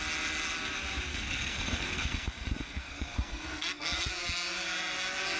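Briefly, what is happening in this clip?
Small 115cc racing motorcycle engine at high revs, its pitch repeatedly climbing and dropping with throttle and gear changes, heard from on the bike. Wind buffets the microphone at speed.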